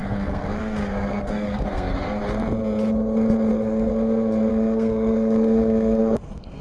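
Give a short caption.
Two-stroke jet ski engine running at speed.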